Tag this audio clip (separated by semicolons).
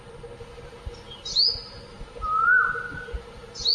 2021; Bengaluru; bengaluruconfinementsoundscape; bird; birdcalls; birds; cuckoo; evening; field-recording; india; Indian-bulbul; Karnataka; march; urbanscape